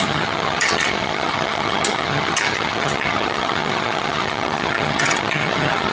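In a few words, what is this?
plastic blocks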